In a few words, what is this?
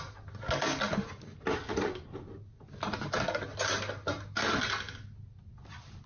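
typewriter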